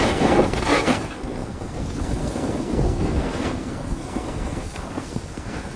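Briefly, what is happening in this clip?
Wind rushing over the microphone and the hiss of a snowboard sliding over snow during a run.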